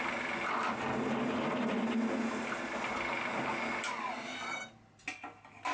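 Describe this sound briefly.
A drill press cutting through a painted sheet-metal panel with a step drill bit.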